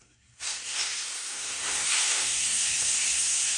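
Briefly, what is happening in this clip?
A few faint clicks.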